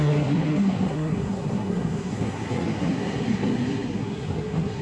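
NS DD-AR double-deck passenger coaches rolling past, a steady rumble of wheels on rail. The electric hum of the NS 1700 locomotive hauling them fades out about half a second in.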